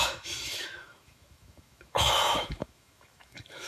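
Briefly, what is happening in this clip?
A man with a mouthful of sour citric acid powder blowing and sputtering.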